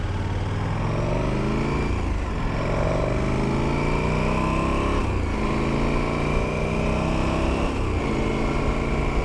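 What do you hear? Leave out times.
KTM 1290 Super Adventure S's V-twin engine accelerating through the gears.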